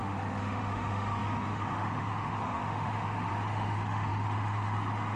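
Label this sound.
truck engine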